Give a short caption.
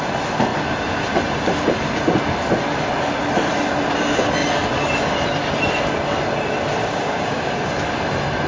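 Double-decker passenger coaches rolling past on the rails: a steady rumble of wheels on track, with clickety-clack as the wheelsets cross rail joints.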